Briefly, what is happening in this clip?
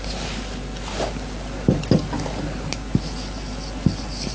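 Marker pen writing on a whiteboard.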